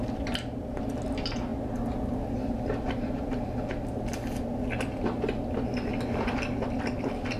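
Close-miked eating sounds: king crab leg shells cracking and being pulled apart, with wet squishing and scattered small clicks, and one louder crack near the end. A steady low hum runs underneath.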